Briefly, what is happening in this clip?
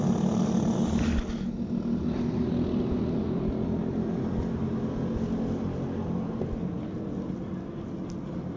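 Briggs & Stratton LO206 single-cylinder four-stroke kart engine running at a steady low speed.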